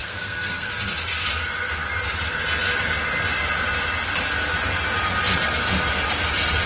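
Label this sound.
tram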